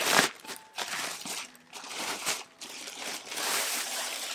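Clear plastic garment bag crinkling in a series of bursts as a dress is handled and drawn out of it, loudest just after the start.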